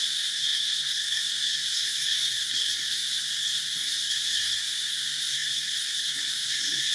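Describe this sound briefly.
Insect chorus droning steadily at a high pitch, with a weaker, lower band beneath it.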